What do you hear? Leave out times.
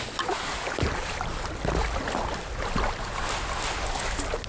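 Digging in gravelly sand: a tool scraping and crunching through stones and grit, with irregular sharp clacks of rocks being moved and set, and sand scooped and let fall by hand.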